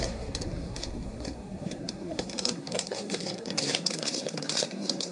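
Foil trading-card pack wrapper crinkling as it is handled and torn open, a dense run of quick, sharp crackles that gets busier in the second half.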